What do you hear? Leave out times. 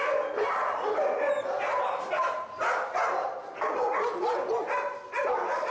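Many boarded dogs in kennel runs barking, yipping and whining at once: a loud, continuous overlapping din of short calls with no break.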